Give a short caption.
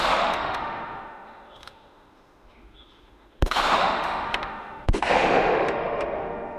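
Three shots from a .22 Magnum handgun.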